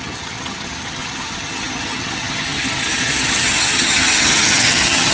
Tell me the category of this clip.
Sound effects > Vehicles